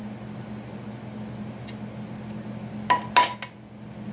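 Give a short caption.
Scattered sharp metal clinks of wrenches and loose steel bolts being handled, a dozen or so spread irregularly.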